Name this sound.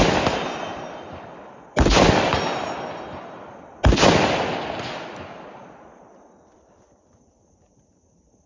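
rifle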